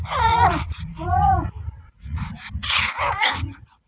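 Week-old puppies whimpering: a long cry that wavers in pitch, a shorter cry that rises and falls, then a rougher, noisier cry near the end.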